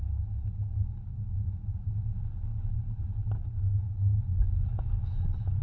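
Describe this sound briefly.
Wind buffeting the microphone of a camera mounted on a sailing yacht under way, giving a steady low rumble. A few small sharp knocks from the boat's deck gear come through it.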